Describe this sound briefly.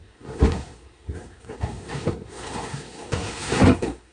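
Cats playing around a sisal scratching post and a fabric play tunnel.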